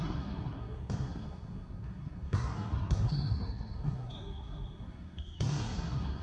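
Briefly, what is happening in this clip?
Volleyball rally in a large sports hall: about six sharp slaps of hands and forearms on the ball, each echoing off the walls, with a few short high squeaks between them.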